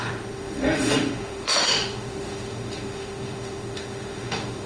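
Cutlery clinking against a bowl during a meal: a few sharp clinks, the loudest a little under two seconds in.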